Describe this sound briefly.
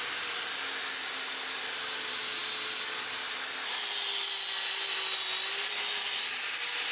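Angle grinder grinding rust and flaking scale off an old steel I-beam, its motor whine wavering as it is pressed against the metal.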